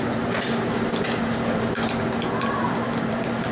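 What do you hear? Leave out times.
Irregular small clicks and scrapes of a spoon working in a small metal can of wet dog food, mixed with the mouth sounds of eating it.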